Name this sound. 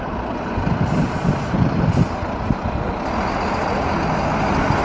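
bus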